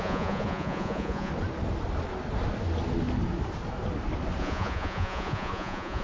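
Water rushing down an open waterslide channel under an inflatable ride tube as it slides, with wind buffeting the microphone. The rush is steady throughout.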